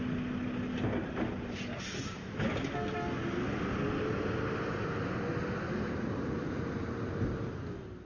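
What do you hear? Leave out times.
Automated side-loader garbage truck running its engine at a steady speed while the hydraulic arm lifts and dumps a plastic polybin, with occasional knocks of the bin and arm.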